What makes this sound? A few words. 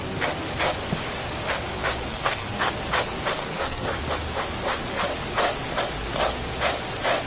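cat brush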